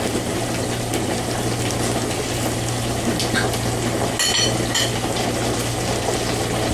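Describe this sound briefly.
Tofu in a cream sauce sizzling and simmering in a nonstick frying pan over a gas flame.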